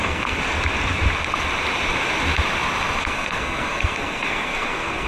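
Steady rush of whitewater rapids heard from a kayak on the river, with scattered small splashes and ticks.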